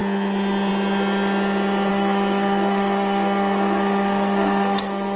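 Hot-air popcorn popper's fan and heater running with a steady hum, the kernels heating but not yet popping; two short clicks near the end.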